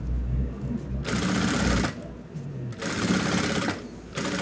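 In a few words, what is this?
sewing machine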